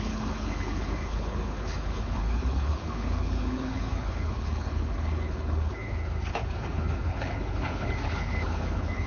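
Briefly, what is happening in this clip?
Heavy earthmoving machinery, diesel engines running under load, with a reversing alarm beeping at a steady pace and occasional sharp metallic clanks.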